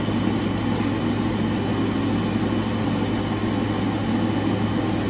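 Steady low mechanical hum of a ventilation fan, even and unchanging throughout.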